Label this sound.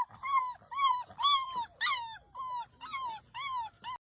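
puppy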